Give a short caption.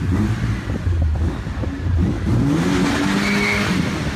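Exhaust of a 2013 Lexus IS-F's 5.0-litre V8 accelerating away. The revs climb and fall back several times.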